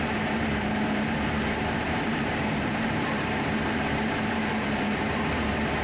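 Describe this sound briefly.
632 cubic inch big-block Ford stroker tractor-pulling engine on an engine dyno, running loud and steady at an even speed.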